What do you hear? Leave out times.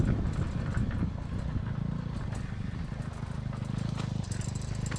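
Motorcycle engine running at low speed over a rough gravel track, with scattered rattles and knocks from the bumps.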